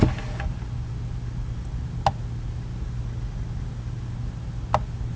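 Room tone: a steady low electrical hum with hiss, a brief low sound just after the start, and two sharp clicks about two and a half seconds apart.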